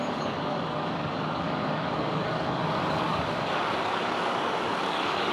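Steady engine and road noise from inside a moving auto-rickshaw, with surrounding street traffic.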